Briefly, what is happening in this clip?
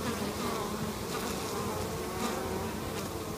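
Honeybee foragers buzzing as they fly in and land at a hive entrance: several wingbeat hums wavering in pitch.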